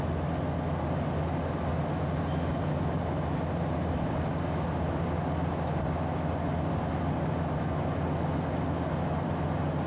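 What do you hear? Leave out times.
Steady running noise of a road vehicle driving across a bridge: a low engine hum and tyre rumble, with a few brief swells of rushing noise.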